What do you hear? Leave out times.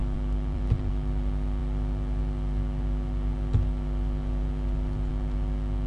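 Steady electrical mains hum with its stack of overtones, broken by a few faint keyboard clicks as the computer is typed on.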